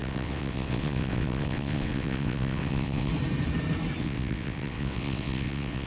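Freight train cars rolling past close by: the steady, loud noise of steel wheels running on the rails.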